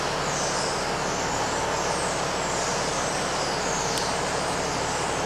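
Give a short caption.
Freight train box wagons rolling over the rails and pointwork, the rumble slowly fading as the tail of the train draws away. High squeaks come and go, with a steady low hum underneath.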